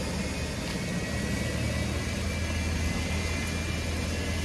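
Steady low rumble of street traffic and engines on a wet city street, with an even hiss of rain and water over it.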